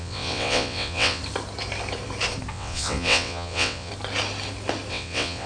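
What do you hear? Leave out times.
Close-miked chewing of food: a person biting and chewing with a string of irregular wet clicks and smacks. A low steady hum sits underneath.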